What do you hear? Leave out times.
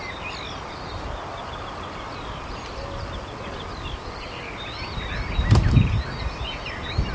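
Small birds singing and chirping, many short rising and falling notes.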